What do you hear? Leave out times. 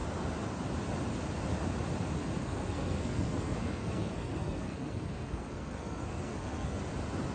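Sea waves breaking and washing over rocks.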